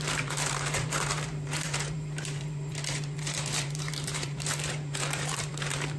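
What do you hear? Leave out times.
Soft crackling and crinkling as fingers press out a risen, oiled yeast dough on parchment paper in a baking tray, with the dough's air bubbles popping under the fingers. A steady low hum runs underneath.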